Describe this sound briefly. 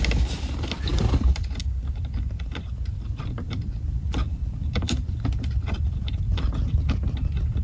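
Light scattered clicks and rattles of small metal nuts and fittings being handled and threaded onto studs by hand.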